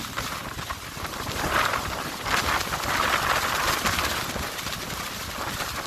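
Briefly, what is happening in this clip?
Wind buffeting a phone microphone on an open tour-boat deck, over the rush of churning water below Niagara Falls.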